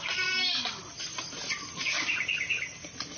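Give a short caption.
Outdoor ambience.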